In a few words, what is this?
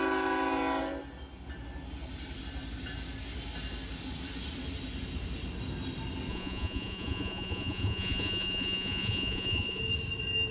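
freight train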